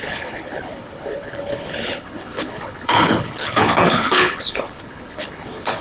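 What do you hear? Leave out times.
Light clinks of a small bowl and spoon against a cooking pan as eggs are tipped into a simmering tomato-and-potato mixture.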